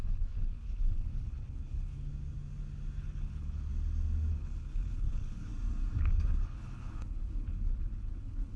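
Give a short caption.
Low rumble of a car driving in stop-and-go traffic, engine and road noise heard from inside the cabin.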